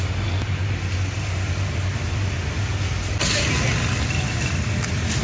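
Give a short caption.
Steady low mechanical hum.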